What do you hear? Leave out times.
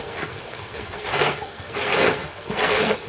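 A flat scraper spreading embossing paste across a stencil on cardstock.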